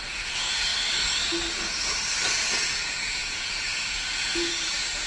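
Several 1/10-scale electric four-wheel-drive short-course RC trucks racing on a dirt track: a steady high-pitched hiss and whine of motors and tyres. Two short low tones sound, about a second in and again about four seconds in.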